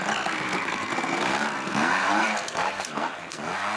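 Trials motorcycle engine revved in short throttle blips as the bike climbs a rocky step, its pitch rising and falling about four times in the second half.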